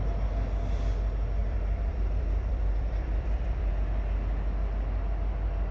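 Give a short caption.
Freight train creeping past at a crawl: the two EMD SD70M-2 diesel locomotives' two-stroke V16 engines throb steadily and low, with freight cars rolling slowly behind.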